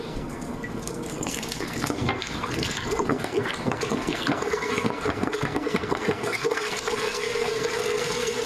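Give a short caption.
Water poured from a plastic water bottle into the steel inner pot of an Instant Pot, splashing into the liquid already inside.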